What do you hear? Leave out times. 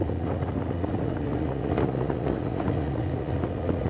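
BMW R 1200 GS boxer-twin engine running as the motorcycle is ridden.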